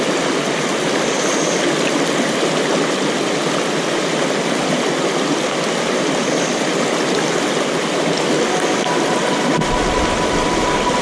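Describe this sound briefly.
Shallow river current running steadily over stones, with a few sharp knocks.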